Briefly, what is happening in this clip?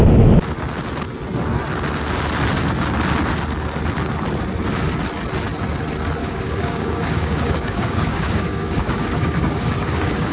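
Yamaha R15 motorcycle's engine held at high, steady revs during a top-speed run, with wind rushing over the microphone.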